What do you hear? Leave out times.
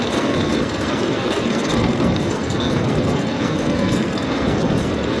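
Steady rush-hour city street traffic, a continuous wash of car and engine noise, heard from a moving bicycle.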